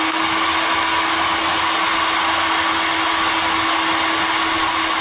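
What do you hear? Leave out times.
EGO 56V rapid charger's cooling fan, just up to speed after being powered on, running with a steady whir and a held hum.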